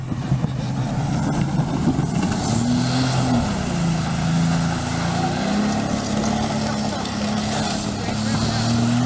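Minivan engine revving hard as the van is driven in tight circles on dirt, its pitch rising and falling several times with the throttle. The van is being driven hard to spin the tyres off their rims.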